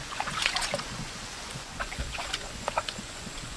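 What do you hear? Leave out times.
Shallow creek water running.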